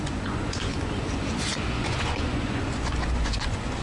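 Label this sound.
card pack wrapper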